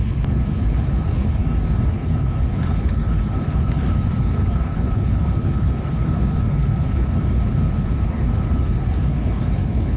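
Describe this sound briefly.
Cabin noise of an Airbus A220-300 landing, heard from a window seat: a steady, loud rumble of airflow and its Pratt & Whitney geared turbofan engines through final approach and the roll along the runway after touchdown.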